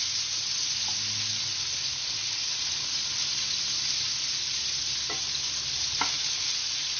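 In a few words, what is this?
frying onions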